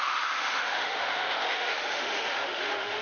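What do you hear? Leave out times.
Loud, continuous jet roar from a formation of F/A-18 Hornet fighter jets passing overhead, its pitch sliding slowly lower as the jets fly by.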